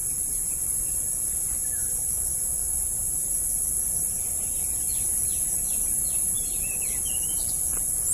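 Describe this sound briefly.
Steady high-pitched insect chorus, with short bird chirps now and then.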